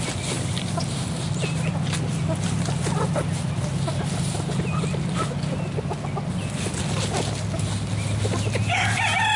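A rooster crows once near the end, a single crow lasting about a second and a half. Before it come scattered soft clucks from foraging chickens.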